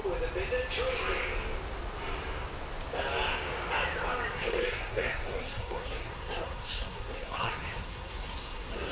Jacksons Ln, Scarborough, UK - olivers mount road racing ... 2021 ...
bob smith spring cup ... twins group A practice ... dpa 4060s to MixPre3 ...
22 May 2021